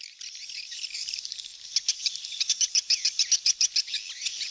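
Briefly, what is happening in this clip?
Swallows twittering in a dense, rapid chatter of high calls.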